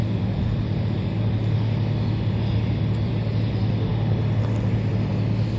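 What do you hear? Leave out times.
A steady low mechanical hum, as of an engine or motor running, unchanging in pitch and level.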